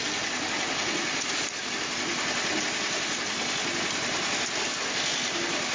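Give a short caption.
Automatic vial filling and capping machine running steadily: a continuous mechanical clatter of many small ticks from the indexing mechanism and glass vials knocking together on the rotary table, over a thin high whine.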